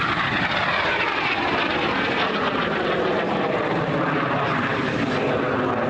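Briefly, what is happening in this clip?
Aermacchi MB-339 PAN jet trainer's turbojet engine passing close and climbing away, a loud steady jet noise whose whine falls in pitch as the aircraft goes by.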